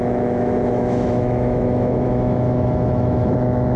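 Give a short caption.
Paramotor engine and propeller running steadily under power.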